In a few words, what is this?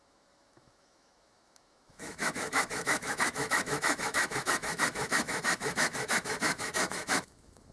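hand saw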